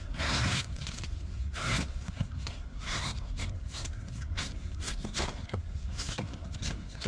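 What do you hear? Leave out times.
Repeated scraping strokes on a coconut, irregular.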